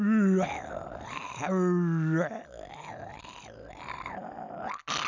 Sound effects > Animals
sick dog
dog, monster, sick, angry, animal